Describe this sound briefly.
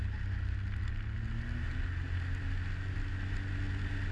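Yamaha Sidewinder snowmobile's turbocharged three-cylinder four-stroke engine running at a steady trail cruise, heard from on board.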